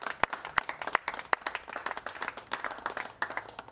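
A small crowd clapping, a dense patter of handclaps that thins out near the end.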